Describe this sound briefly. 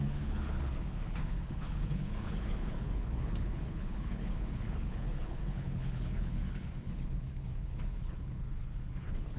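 Toyota Hilux Vigo pickup driving, heard from inside the cab: a steady engine drone with tyre and road noise on a wet road.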